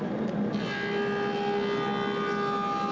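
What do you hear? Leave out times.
Woodmaster 725 planer with a helical cutterhead running steadily.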